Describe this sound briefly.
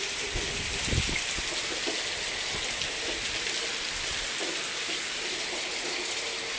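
Heavy rain pouring down steadily in a tropical downpour.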